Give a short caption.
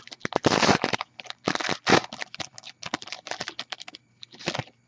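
A trading-card pack wrapper being torn open and crinkled.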